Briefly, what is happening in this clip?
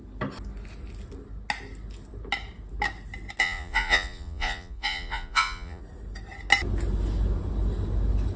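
Metal utensils clinking and tapping against a small glass bowl in a run of light, irregular clicks.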